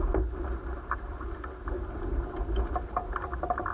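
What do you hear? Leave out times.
Water rushing and splashing past the hulls of an A-Class catamaran under sail, with low wind rumble on the microphone, rising and falling in waves.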